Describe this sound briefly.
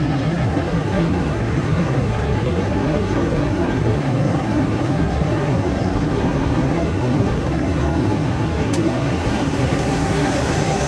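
Engine running steadily with a constant low hum, heard from inside the vehicle's cab as it moves.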